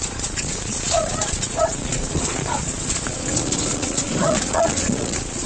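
Seven-week-old mixed-breed puppy giving short, high-pitched squeaky yips, about five spread over a few seconds.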